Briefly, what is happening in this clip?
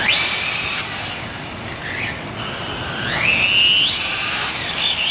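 Radio-controlled Losi TEN-SCTE short-course truck accelerating hard: its motor and 3D-printed polycarbonate pinion gear whine, climbing steeply in pitch.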